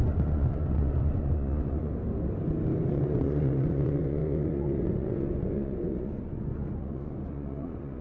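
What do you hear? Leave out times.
Yamaha Aerox 155 scooter's single-cylinder engine running under way, rising in pitch as it speeds up and easing off several times.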